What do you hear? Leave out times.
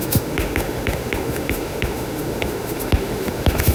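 Stylus tip tapping on a tablet's glass screen during handwriting: irregular faint clicks.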